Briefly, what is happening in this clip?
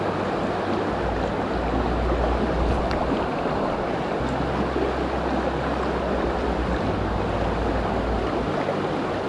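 Small river running steadily over stones, an even rushing of water.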